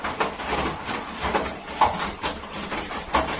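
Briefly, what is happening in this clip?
Front-loading washing machine in its rinse cycle: the drum turns, tumbling wet laundry that sloshes and splashes in the water, over a steady low motor hum.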